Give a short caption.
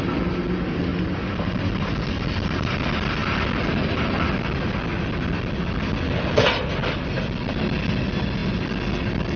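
Freight train of covered hopper cars rolling past: a steady noise of steel wheels on rail.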